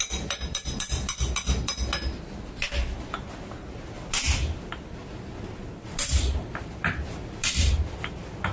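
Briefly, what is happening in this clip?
Hand hammer working a lathe spindle bearing.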